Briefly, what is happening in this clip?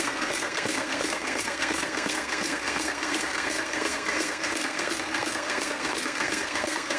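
Nerf Mega Mastodon's flywheel motors whining at full speed.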